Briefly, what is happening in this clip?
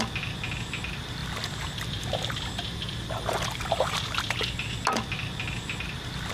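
Shallow muddy paddy water sloshing and trickling as a barefoot boy wades and gropes through it by hand.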